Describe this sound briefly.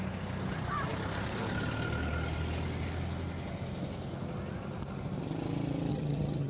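Engines of a line of road vehicles (cars, a pickup truck and an open passenger minibus) driving past one after another, a low running drone that shifts in pitch and loudness as each vehicle comes by. Voices of passengers are heard now and then.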